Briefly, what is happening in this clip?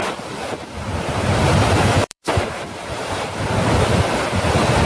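Large waterfall pouring over a rock ledge: a dense, steady rush of falling water.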